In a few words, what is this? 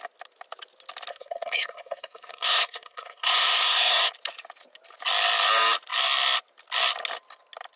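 sewing machine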